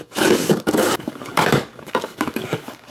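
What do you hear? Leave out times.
Cardboard shipping box being handled and cut open.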